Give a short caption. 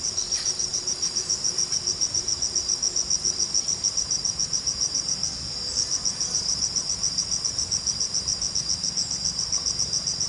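An insect's high-pitched call, a fast pulsing trill that goes on steadily and breaks off briefly a few times.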